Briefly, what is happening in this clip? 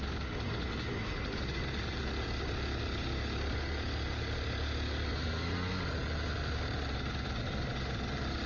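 Rotax 125 single-cylinder two-stroke kart engine running.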